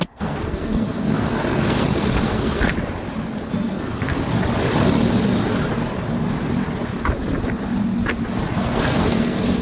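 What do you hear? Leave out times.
Petrol rotary lawn mower engine, a 15-year-old Rover Regal, running steadily while mowing.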